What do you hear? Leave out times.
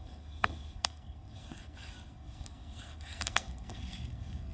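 A large kitchen knife cutting food on a thick wooden chopping block: scattered sharp taps and knocks of the blade on the wood, some in quick clusters, over a low steady rumble.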